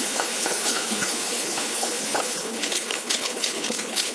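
Vegetables sizzling in a steel kadai while a wooden spatula stirs them, with a few light knocks against the pan. From about halfway through, a run of quick sharp clicks joins the sizzle.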